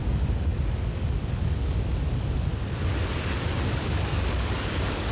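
Surf breaking and washing on a sandy beach, with wind buffeting the microphone in a low rumble. The hiss of the surf grows stronger about three seconds in.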